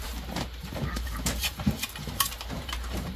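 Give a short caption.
Bamboo strips being split and worked by hand, giving scattered clicks and scrapes.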